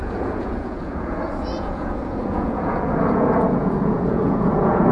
Frznce, Aérodrome Jean Baptiste Salis, aeronef, aeroplane, binaural